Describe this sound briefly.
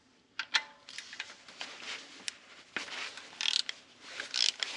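Ratchet wrench with an E12 socket clicking in short runs on the belt tensioner bolt of a BMW N55 engine as the bolt is broken loose.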